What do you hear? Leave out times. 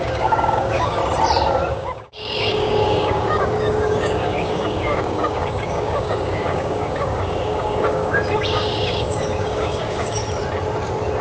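A steady chorus of many wild birds calling at a distance: a dense din of honking and gabbling from a large flock.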